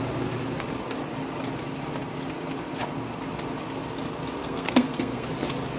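Servo drives of a CNC-converted knee mill running during the Y-axis homing sequence: a steady hum with scattered light clicks, and a sharper tick about four and a half seconds in.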